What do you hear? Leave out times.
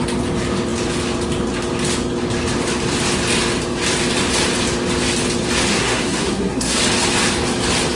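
Water boiling in a stainless steel pot to steam king crab legs: a steady bubbling noise that swells and fades, over a steady low hum.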